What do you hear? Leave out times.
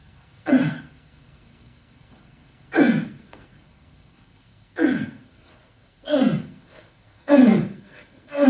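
A man's voice giving short, loud exertion cries, seven in all, each one falling in pitch.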